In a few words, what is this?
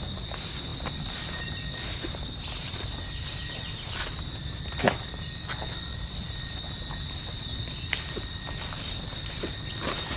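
insects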